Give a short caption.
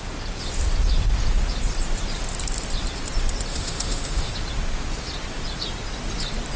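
Outdoor birdsong.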